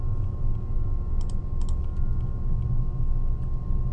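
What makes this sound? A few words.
computer keyboard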